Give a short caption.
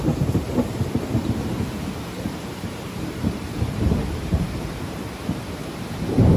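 Thunder rumbling over steady rain in the rainforest.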